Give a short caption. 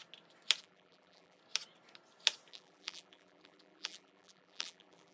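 Chef's knife cutting through garlic cloves and knocking down on a plastic cutting board.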